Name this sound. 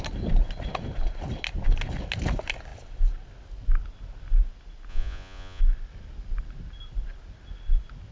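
footsteps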